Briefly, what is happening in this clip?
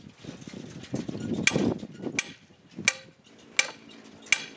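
Hammer blows on a wooden pallet fence.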